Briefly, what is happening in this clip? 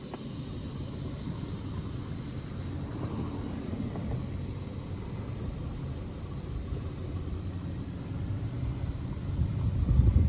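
Infiniti M37's 3.7-litre V6 idling steadily, heard from over the open engine bay.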